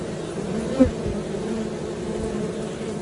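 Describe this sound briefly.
Western honeybees buzzing steadily at the hive entrance as foragers fly in and out.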